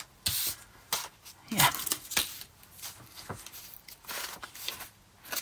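A few short, faint paper rustles and slides as cardstock pockets are handled and set into a handmade paper journal.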